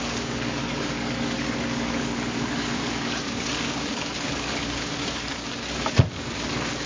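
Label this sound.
water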